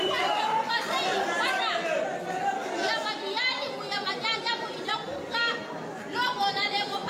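A woman's speech amplified through a microphone and PA system in a large hall, with crowd chatter underneath.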